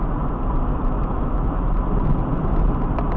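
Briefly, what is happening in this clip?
Steady road and engine noise inside a car cruising on a freeway, picked up by the dashcam microphone.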